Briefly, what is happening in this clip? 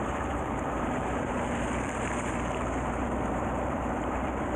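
Fishing boat's engine idling steadily under a haze of sea-water and wind noise, with a few faint clicks.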